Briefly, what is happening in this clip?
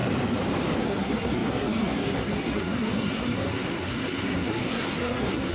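Freight train rolling past, its wagon wheels clattering over the rails in a steady run of clicks.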